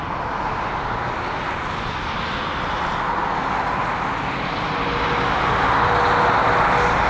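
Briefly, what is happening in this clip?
Jet engines of a Boeing 787-8, Rolls-Royce Trent 1000s, at take-off thrust as the airliner starts its runway roll. Heard from a distance.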